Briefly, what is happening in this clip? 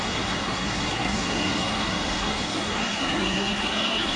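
Excavator-mounted vibratory hammer (vibro sinker) driving steel sheet piles into the ground, over the excavator's running diesel engine: a loud, continuous mechanical drone.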